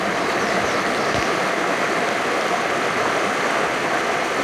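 Steady rush of flowing river water, with one faint click about a second in.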